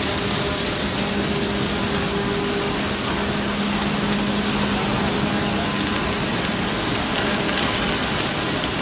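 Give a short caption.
Robotic arc welding on a steel forklift chassis: the welding arc gives a steady crackling sizzle, over a constant machine hum.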